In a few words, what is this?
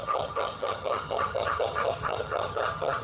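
model train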